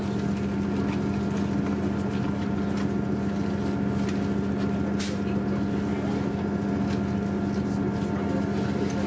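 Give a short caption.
Interior of a diesel passenger train running along the line: a steady engine drone with several hum tones over wheel and rail noise.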